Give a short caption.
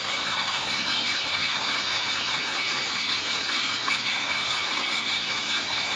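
Bottling-line machinery running: bottle conveyors and an automatic sleeve labeling machine making a steady, loud mechanical noise with a high whine.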